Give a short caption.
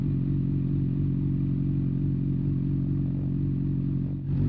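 Honda CBR600F inline-four with decat downpipes and an Akrapovic exhaust starting up and idling steadily.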